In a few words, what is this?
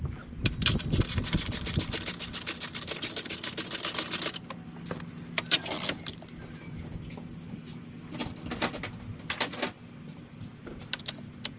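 ratchet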